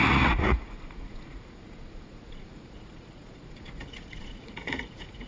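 A loud rush of handling noise on the camera microphone for under a second. Then a faint steady hiss, with a few light taps and rubs of a hand on the plastic kayak deck near the end.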